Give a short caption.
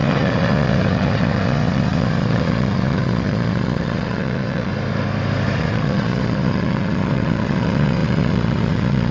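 Zero-turn riding mower's engine running steadily as it mows through tall grass.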